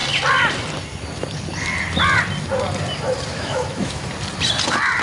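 Crow cawing: three calls about two seconds apart.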